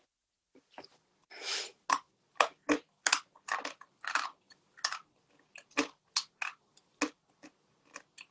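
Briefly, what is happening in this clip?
Someone chewing lumps of dry blue Uzbek clay close to a phone microphone.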